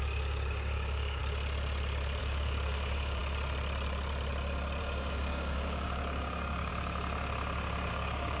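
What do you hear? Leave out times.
Eicher 551 tractor's diesel engine running steadily under load while it pulls a rotary tiller through dry soil.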